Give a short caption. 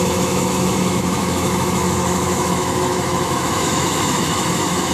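Engine of a heavy farm machine running steadily at a constant speed, growing gradually fainter.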